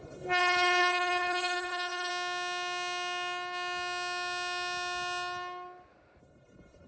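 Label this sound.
diesel locomotive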